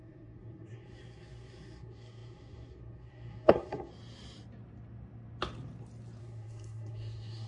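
Pliers clicking on spring hose clamps as the fuel line is worked off a riding mower's fuel filter: four sharp clicks, the loudest about three and a half seconds in. Between them there is soft intermittent hissing over a low steady hum.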